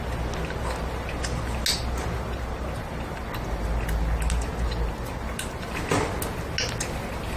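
Siberian chipmunk gnawing a stick of dry, uncooked noodle: a handful of separate crisp crunching snaps, a few seconds apart, the sharpest about one and a half seconds in and again near the end.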